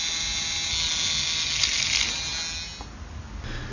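Small replacement motor for an Atlas Dash 8-40CW HO-scale model locomotive running free on a bench test with a steady high-pitched whine, drawing about 150 milliamps. It cuts off about three seconds in.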